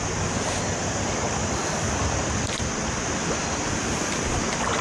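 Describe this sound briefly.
Creek water flowing steadily over a shallow riffle.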